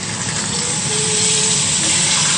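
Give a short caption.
Chicken halves frying in hot oil in a frying pan, sizzling steadily as the skin browns.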